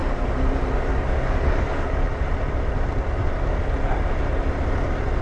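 KTM 390 Adventure's single-cylinder engine running steadily while the motorcycle rides a dirt track, with a steady rushing noise over it.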